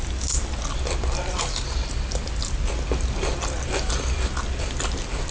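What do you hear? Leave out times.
Close-up sounds of a person chewing food with wet mouth noises and scattered small crunches and clicks.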